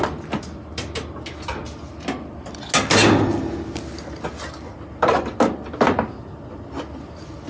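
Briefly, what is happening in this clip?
Irregular metal knocks, clanks and rattles from the sheet-metal cabinet and parts of a 1974 Whirlpool belt-drive washer being handled while it is taken apart for scrap.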